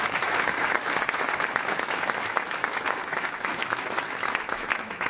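A room full of people applauding: many hands clapping in a dense, steady patter that begins to die away near the end.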